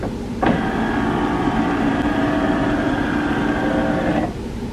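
HP DeskJet 4100 inkjet printer's carriage moving under its motor: a few light clicks, then a steady mechanical whir that starts with a click under a second in and stops about a second before the end. The carriage moving is the sign that the printer's factory reset has finished.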